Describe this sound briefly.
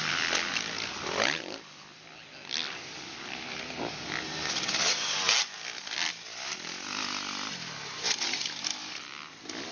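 Motocross bike engines revving hard and easing off as riders take the jumps, the pitch sweeping up and down.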